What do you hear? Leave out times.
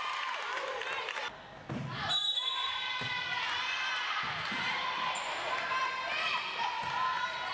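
Volleyball rally on a gymnasium court: the ball being struck, and voices calling and shouting.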